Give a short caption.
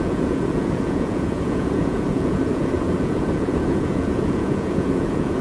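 Steady, even white noise, weighted toward the low end, with a faint thin steady tone above it and no knocks or clatter.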